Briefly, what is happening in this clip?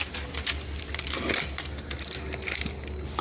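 Clear plastic wrapping crinkling and tearing as it is cut with a pocket knife and peeled off a boxed power inverter, in irregular crackles and rustles.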